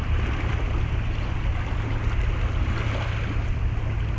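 Steady outdoor noise at a river's edge: a constant low rumble with a hiss over it, wind on the microphone mixed with the river.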